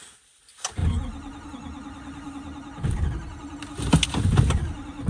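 A cold diesel pickup truck's starter cranking the engine hard in 20-degree weather after the glow plugs have warmed. Cranking begins about half a second in and turns over without catching, with heavier uneven surges from about two and a half seconds in: a hard cold start.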